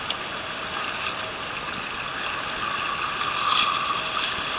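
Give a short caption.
Shallow sea water lapping gently with light wind, and a faint steady hum over it.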